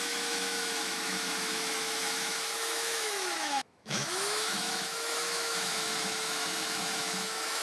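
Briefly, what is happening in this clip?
Cordless drill boring into a plywood shield in three long runs, each starting abruptly after a few faint knocks. The motor holds a steady pitch.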